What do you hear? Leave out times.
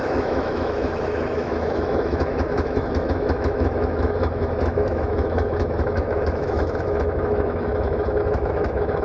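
Auto rickshaw engine idling steadily, with an even, rapid putter.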